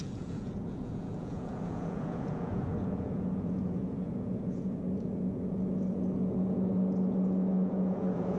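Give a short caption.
An engine running steadily: a low rumble with an even hum that begins abruptly and slowly grows louder.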